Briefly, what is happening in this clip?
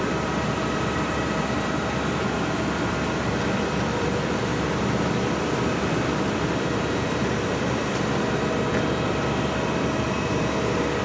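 Loud, steady whine and rush of airport ramp machinery serving a parked Airbus A321 whose engines are shut down, with several steady tones held throughout.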